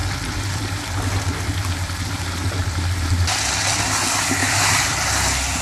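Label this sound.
frying food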